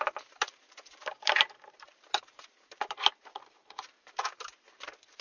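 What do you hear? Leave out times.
Scattered clicks, knocks and rattles of hand work on a glue-up: plywood parts being handled and set down, and a one-handed bar clamp being squeezed tight.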